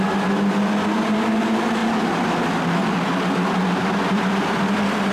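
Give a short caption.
A field of Toyota 86 and Subaru BRZ race cars pulling away from the starting grid together, their flat-four engines under acceleration blending into one steady mix of engine notes.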